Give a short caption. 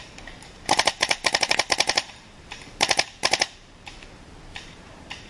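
Paintball marker firing rapid strings of shots.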